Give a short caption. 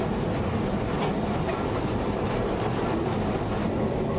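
Original County Donegal Railways diesel railcar running steadily along narrow-gauge track, heard from inside the car: a steady engine drone over the rumble of the wheels on the rails.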